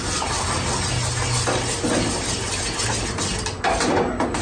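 A metal spoon stirring an arrowroot (koova) powder mixture in a steel saucepan, clinking lightly against the pan a few times.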